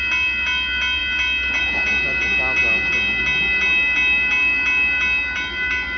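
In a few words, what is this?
crossing bell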